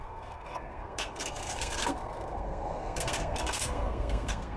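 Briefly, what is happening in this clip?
Thin metal panels of a flat-pack twig stove clinking, clicking and scraping as the stove is unfolded and slotted together.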